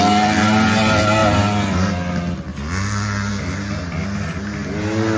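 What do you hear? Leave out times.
Engines of two small youth quads (pit-bike-sized ATVs) revving up and down as they ride laps around the yard.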